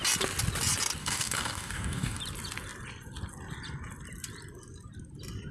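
Mountain bike ridden over dry dirt, rattling and clicking as it gets going, then fading as it moves away.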